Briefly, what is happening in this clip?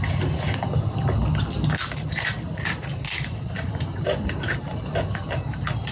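Crisp papad being bitten and chewed close up.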